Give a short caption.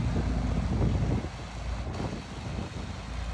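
One Rolls-Royce Merlin V12 engine of an Avro Lancaster bomber running steadily on the ground, with the other three engines stopped: a deep, even engine drone.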